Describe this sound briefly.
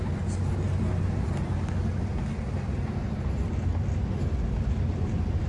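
Steady low drone of a Volvo multi-axle coach at cruising speed, engine and road noise heard inside the cab.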